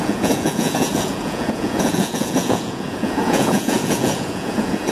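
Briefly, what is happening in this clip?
Freight train of tank cars rolling past close by: a steady rumble of steel wheels on the rail with an uneven clacking.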